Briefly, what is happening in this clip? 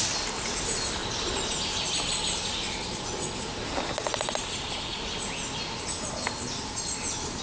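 Woodland ambience with distant songbirds singing faintly over a steady hiss.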